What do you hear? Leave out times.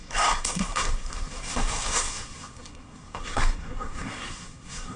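Plastic wrap and cardboard of a sealed Upper Deck Allure hockey card box crinkling and tearing as it is opened, with the foil packs inside rustling as they are handled. The sound is irregular crackling and rustling with sharp snaps.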